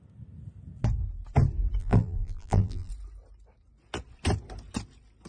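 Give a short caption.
Broken rubble and debris knocking and clattering underfoot in a series of sharp, separate impacts as someone climbs over a collapsed building.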